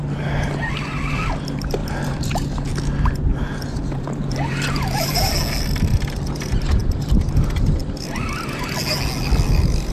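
Shallow bay water sloshing and lapping against a camera held at the surface, with small splashes throughout. A low steady hum runs under it for the first half, then stops.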